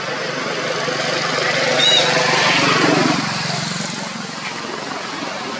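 A motor engine passing by, swelling to its loudest about one and a half to two and a half seconds in and then fading. A short high chirp sounds a little after one and a half seconds in.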